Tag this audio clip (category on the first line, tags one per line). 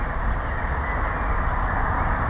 Soundscapes > Nature
soundscape
field-recording
phenological-recording
natural-soundscape
meadow
alice-holt-forest
raspberry-pi
nature